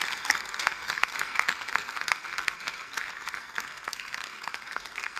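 Audience applauding: dense hand clapping, loudest at the start and easing slightly toward the end.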